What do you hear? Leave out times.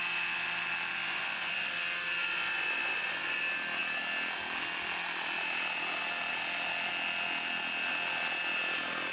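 Electric-powered scale model Bell 214 helicopter with a 1.8 m rotor hovering: the electric drive and rotor give a steady high-pitched whine over an even whoosh.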